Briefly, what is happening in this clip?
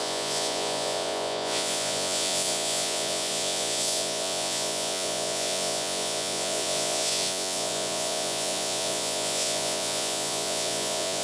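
Plasma cutter cutting a hole through the steel wall of an oil tank: a loud, steady hiss and crackle over a steady hum.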